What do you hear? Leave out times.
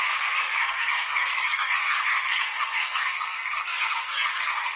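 Jackdaws calling: a dense, continuous chatter of many short, sharp calls overlapping one another.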